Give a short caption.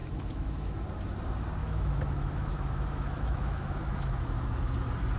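Car driving with a side window down.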